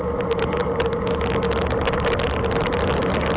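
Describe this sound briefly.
Bicycle coasting fast down a mountain road: loud, steady wind and road noise on the bike-mounted microphone, with a steady hum and many short rattling clicks.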